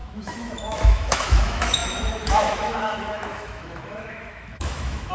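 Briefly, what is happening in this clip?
Badminton play on a wooden sports-hall floor.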